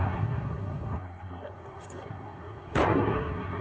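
Self-propelled howitzers firing: the rumble of a previous shot dies away at the start, then one sharp report about three seconds in rolls off over about a second.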